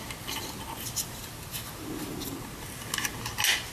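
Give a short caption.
Handling noise of a plastic O-gauge toy locomotive and tender in cloth-gloved hands: light clicks, taps and rubbing of hard plastic and packaging.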